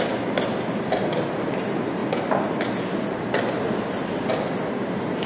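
Steady background noise of a playing hall with a handful of sharp clicks scattered through it, the loudest near the end.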